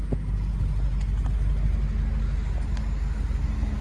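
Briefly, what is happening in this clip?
BMW 650i coupe's 4.8-litre V8 idling, a steady low exhaust rumble heard close to the twin tailpipes.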